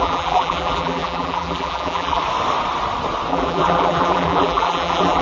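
Wind-driven waves washing onto a rocky shore, with wind buffeting the microphone; the sound grows louder about three and a half seconds in.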